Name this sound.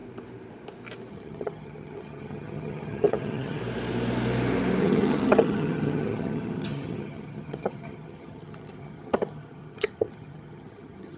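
room tone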